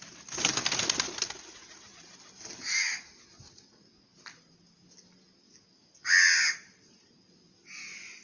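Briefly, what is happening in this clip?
House crows cawing, about a dozen short harsh caws at irregular intervals, with rock pigeons cooing faintly underneath.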